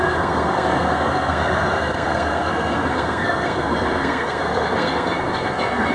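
Cars of a freight coal train rolling past, a steady rumble of wheels on the rails.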